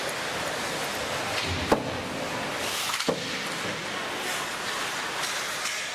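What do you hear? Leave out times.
Ice rink game sound: a steady wash of skates on ice and spectator noise.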